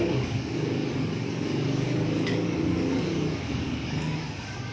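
A low motor-like hum that fades after about four seconds. Over it come a few light plastic clicks as a ring light is handled and fitted onto its tripod stand.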